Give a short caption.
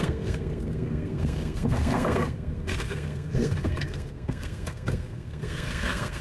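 Crinkling and rustling of takeout food packaging and a reusable fabric shopping bag being handled as leftovers are packed away, with a few light knocks.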